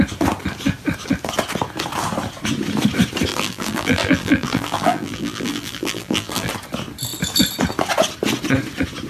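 Chihuahua puppy running about in rough play, panting, with many quick irregular taps and rustles as it scrabbles over carpet tiles.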